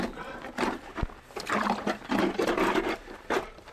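Hand-cranked ice auger grinding down through thick lake ice, an uneven run of scraping, rasping strokes as the blades cut.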